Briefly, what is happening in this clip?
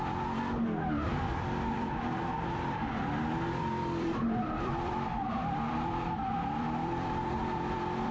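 LS V8-swapped BMW E30 drifting, heard from inside the cabin: the engine revs rise and fall again and again while the tires give a steady, high squeal.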